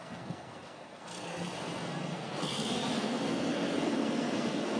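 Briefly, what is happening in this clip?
A 2001 Mack CH612 day cab tractor's diesel engine running as the truck drives off.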